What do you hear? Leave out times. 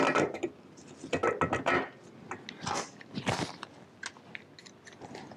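Carburetor being slid onto its mounting studs on a kart engine and a T-bar wrench picked up off a metal bench: a scatter of short clinks, clicks and scrapes of metal parts and tools being handled.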